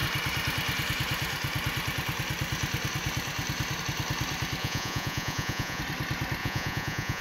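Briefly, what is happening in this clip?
An engine idling steadily, its low pulses evenly spaced.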